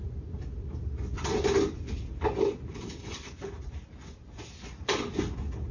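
Plastic shrink-wrap being peeled off a small cardboard product box, heard as a few short crinkling rustles, the longest about one and a half seconds in and another near the end.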